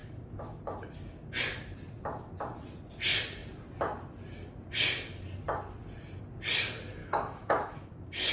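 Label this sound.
breathing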